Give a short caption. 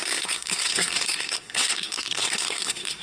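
Thin plastic bag being crinkled in the hand and cut with scissors.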